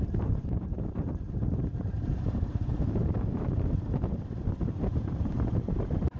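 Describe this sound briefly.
Motorcycle engine running while the bike is ridden along a bumpy dirt lane, heard from the rider's seat, with a steady rumble and a constant patter of small knocks and rattles.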